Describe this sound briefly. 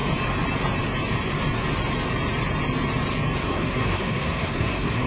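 Car engine idling steadily, heard from inside the stopped car.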